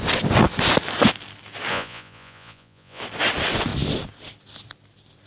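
Handling noise: rustling and scraping with several sharp knocks in the first second and a half, then a stretch of scraping, dying away near the end.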